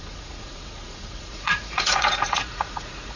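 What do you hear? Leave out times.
Handling noises from fingers working thread on a hook in a fly-tying vise.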